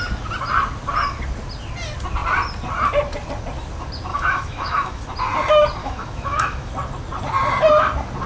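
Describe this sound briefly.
Chickens clucking, with many short calls through the whole stretch and a few sharp clicks among them.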